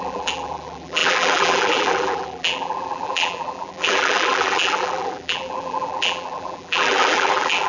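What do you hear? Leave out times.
A person breathing forcefully in and out through an open mouth in counted breaths, kept in time by finger snaps.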